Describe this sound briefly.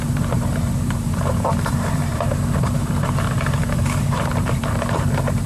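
Scattered clicks, taps and crinkles from a Pokémon card box being handled and opened, over a steady low hum.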